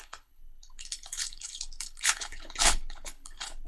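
Foil wrapper of a Topps Merlin Chrome trading card pack crinkling and tearing as it is ripped open by hand: a busy run of crackles and rips, loudest about three seconds in.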